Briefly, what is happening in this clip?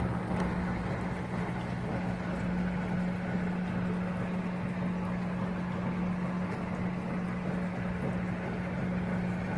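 Small portable countertop dishwasher running its wash cycle: a steady low hum under the hiss and splash of water spraying over the dishes and against the door window.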